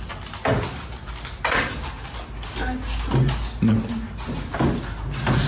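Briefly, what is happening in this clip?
Refrigerator door and plastic crisper drawers being opened and shut.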